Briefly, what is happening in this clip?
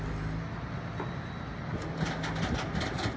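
Boom truck's diesel engine running steadily to drive its hydraulic crane as the crane lowers a pallet.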